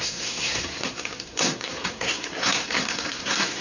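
Rapid clicking and clattering of hand tools and small parts being handled on a wooden workbench, with a louder knock about one and a half seconds in.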